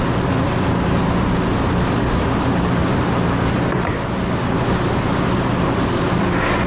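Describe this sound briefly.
A steady low machine hum over a constant background rush.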